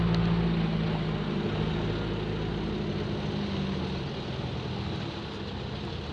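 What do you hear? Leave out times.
Off-road 4x4 engine running at low revs as the vehicle crawls over muddy ruts, over a steady rushing noise.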